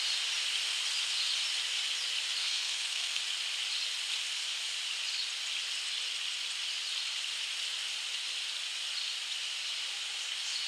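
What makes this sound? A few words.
hiss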